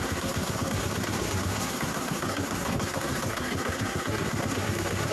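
Diesel engine of a small river ferry boat running steadily, with an even, fast pulse and a low hum.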